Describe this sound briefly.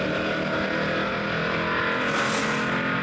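Drag race launch: a pickup truck and a sports coupe accelerating hard down the strip, their engines rising in pitch and dropping back at each gear change.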